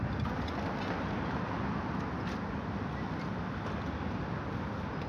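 Steady hum of city road traffic heard from high above the street, with a few light clicks.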